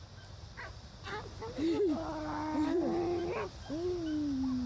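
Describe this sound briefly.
Beagles baying on a rabbit's trail.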